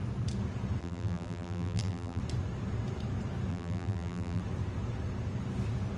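Steady low hum of kitchen ventilation machinery, with a few faint light clicks.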